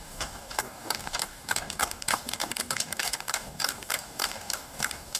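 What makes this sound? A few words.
clicks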